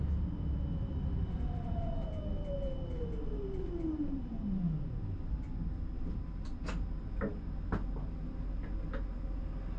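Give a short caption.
Siemens Combino tram running, heard from the driver's cab: a steady low rumble of wheels on rail.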